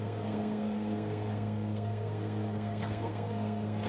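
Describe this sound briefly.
BAe Jetstream 31's twin Garrett TPE331 turboprop engines and propellers droning in the cockpit on final approach, with a steady pulsing beat.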